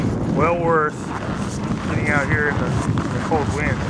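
Strong wind buffeting the microphone in a steady low rumble, with a person's voice breaking through in three short snatches.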